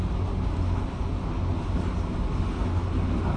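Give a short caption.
Steady low rumble of a demolition excavator at work, muffled through window glass, with a few faint knocks as its crusher jaws bite into the viaduct's concrete.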